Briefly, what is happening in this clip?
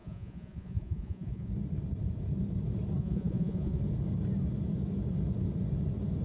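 Cabin noise of an Embraer 170 jet on its takeoff roll.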